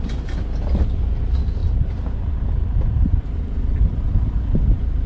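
Low, uneven rumble of a game-drive vehicle's engine, with a few faint high chirps in the first two seconds.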